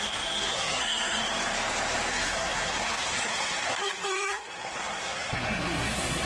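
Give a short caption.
Pegaso Cabezón truck's diesel engine running.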